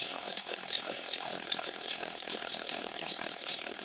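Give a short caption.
Bicycle rear wheel freewheeling.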